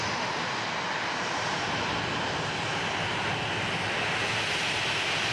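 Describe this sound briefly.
Boeing 737 airliner taxiing past, its two CFM56 turbofans running at low taxi thrust: a steady jet whine over a rumble, the whine shifting in pitch as the aircraft passes and turns away.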